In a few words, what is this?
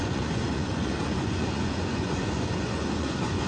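freight train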